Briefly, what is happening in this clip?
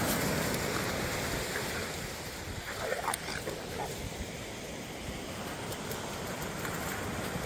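Ocean surf breaking and washing up the beach, swelling and fading with each wave, with wind buffeting the microphone.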